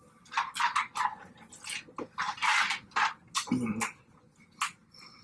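Close-miked chewing and lip-smacking on crispy fried chicken wings: a run of wet clicks and crunches, with a brief low vocal sound from the eater about four seconds in.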